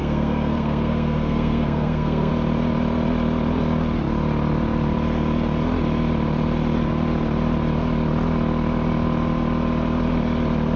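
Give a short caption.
Motorcycle engine running steadily under way, its note holding a nearly constant pitch.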